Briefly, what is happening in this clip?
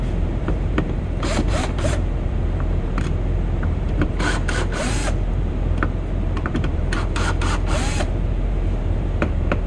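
Hand-tool work on a car's bare door frame.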